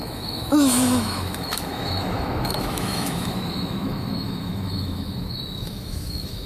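Insects trilling steadily in the background with a high, even tone. About half a second in there is a short, falling vocal sound from a child, followed by a few faint clicks and handling rumble.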